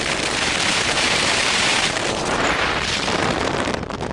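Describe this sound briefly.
Steady road and wind noise of a car at highway speed, heard from inside the car.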